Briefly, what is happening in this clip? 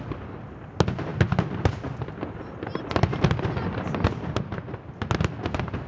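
Large fireworks display.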